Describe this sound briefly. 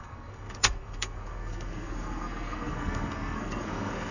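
An engine idling with a steady hum.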